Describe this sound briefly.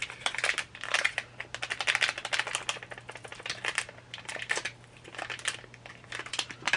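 A small mystery pin box and its packaging being opened by hand.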